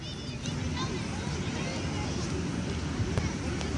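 Distant voices of players and spectators calling out across a ballfield, over a steady low outdoor rumble.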